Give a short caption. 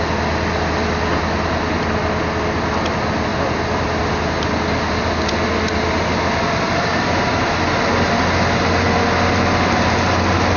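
Mount Washington Cog Railway diesel locomotive running steadily as it pushes its passenger coach along the cog track, its engine drone growing louder as it nears.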